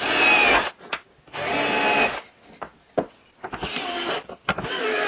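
Cordless drill boring pilot holes into plywood in four short bursts, each under a second, with a few light clicks between them.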